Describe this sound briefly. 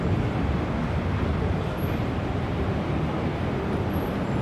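Jet airliner engines at takeoff power, a loud steady roar.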